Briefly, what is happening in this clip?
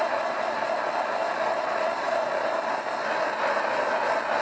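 Hose-fed propane torch burning steadily, a constant rushing noise with no breaks, while its flame is played along a bamboo stick to heat-treat it.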